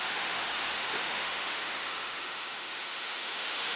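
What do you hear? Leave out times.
Heavy downpour: a steady hiss of rain falling on rooftops and a wet street.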